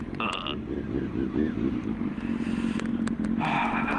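2005 Kawasaki ZX-6R's inline-four with a Remus full exhaust idling steadily while stopped, with a few light clicks and a brief higher-pitched wavering sound near the end.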